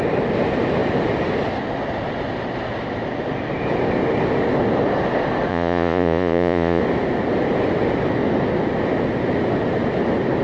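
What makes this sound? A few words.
motorcycle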